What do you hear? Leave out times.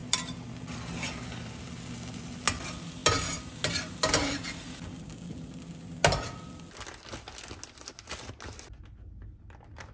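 Beaten eggs with tomatoes and onions sizzling in a stainless steel frying pan.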